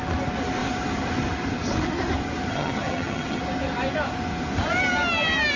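An inflatable bounce house's electric blower running with a steady hum, under children's voices as they bounce. Near the end a child lets out a high squeal, about a second long, that falls in pitch.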